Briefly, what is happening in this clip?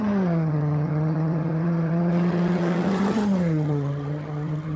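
2013 Ford Fiesta engine heard through an aftermarket full exhaust system, pulling hard. Its note climbs steadily.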